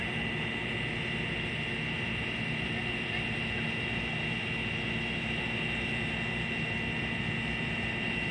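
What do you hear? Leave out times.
Telescopic crane's engine and hydraulics running steadily as the boom extends, a constant drone with a steady high whine over it.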